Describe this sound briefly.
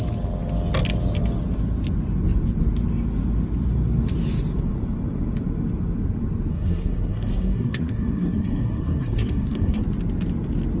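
A car driving along, heard as a steady low rumble of engine and road noise, with a few faint clicks now and then.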